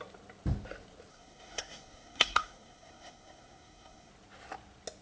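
A few scattered knocks and clinks of small objects being handled, like dishes or utensils, with a dull thump about half a second in.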